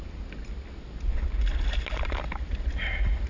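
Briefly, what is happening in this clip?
Knocks, clicks and scrapes of a landing net and fishing gear against a plastic kayak hull as a catfish is netted and brought aboard, over a steady low rumble.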